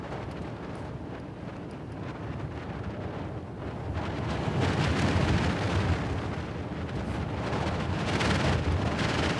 Sound effects > Natural elements and explosions
A dripping pan is set in a appropriated place under a stong wind during low tide. Sounds like open window in car, without motor!